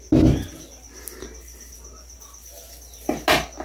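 Kitchen things handled on a table while ice-pop bags are filled through a funnel. There is a heavy thump just after the start and a sharper knock about three and a half seconds in, over a faint steady high-pitched tone.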